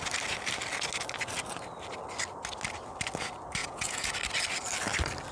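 Hands opening and handling a package of mason bee cocoons: a run of small scrapes and clicks, with a louder rustle about five seconds in.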